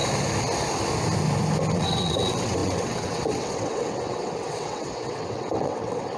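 Wooden spatula stirring a watery sprouts masala gravy in a nonstick pan, with a few light knocks of the spatula against the pan over a steady hiss from the hot pan.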